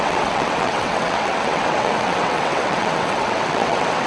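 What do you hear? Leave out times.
Steady rush of a river running over rapids and stones.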